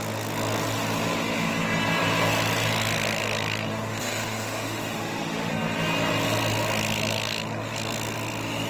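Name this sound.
ATV engine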